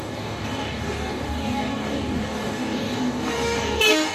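Steady low rumble of an approaching passenger train. About four seconds in comes a short, loud train horn blast that cuts off abruptly.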